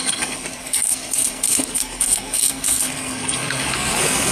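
Welding-repair workshop sounds: scattered sharp metallic ticks and clicks over a steady low hum, with a steadier hiss building near the end.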